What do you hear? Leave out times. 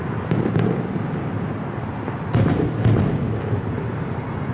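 Distant aerial fireworks display: a continuous rumble and crackle of bursting shells.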